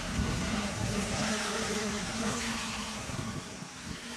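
Yuneec Typhoon H six-rotor drone flying low nearby, its propellers giving a steady buzzing hum with a slight rise in pitch midway, over a hiss of rotor wash.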